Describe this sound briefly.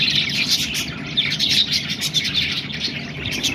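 Many budgerigars chattering and chirping at once in an aviary, a dense, unbroken stream of short high chirps, over a steady low hum.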